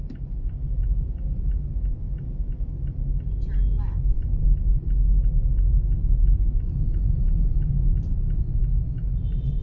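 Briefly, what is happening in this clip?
Inside a Mazda3's cabin in slow traffic.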